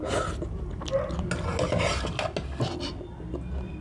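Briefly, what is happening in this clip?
A spoon clinks and scrapes against a ceramic bowl as the last of the ramen broth is scooped up. Between the clinks come sips of broth from the spoon and close-up chewing.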